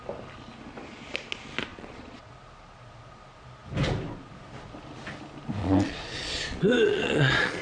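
Household door sounds: a few sharp latch-like clicks, a door thudding shut, then shuffling, knocks and a short creak as someone moves in and sits down.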